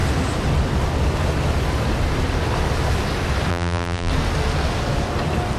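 Steady wind rushing on the microphone over moving water, with a low, fluttering rumble and no distinct events.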